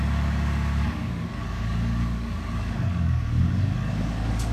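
Tow truck engine running steadily. About a second in its note breaks up and wavers, then steadies again near the end.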